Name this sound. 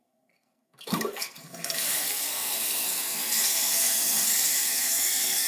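toilet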